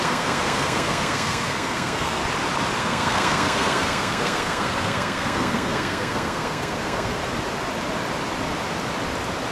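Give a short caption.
Fast floodwater rushing and churning past a footbridge, a loud steady rush.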